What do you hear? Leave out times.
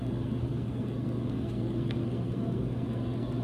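Steady low rumble and drone of a diesel train.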